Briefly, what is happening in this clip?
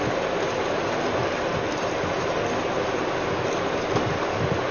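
Butter sizzling steadily in a small pan over a gas flame for a tadka, with ginger and green chillies frying in it; an even sizzle with faint crackles.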